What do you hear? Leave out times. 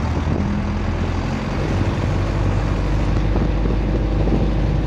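Steady road and engine noise heard from inside a moving car.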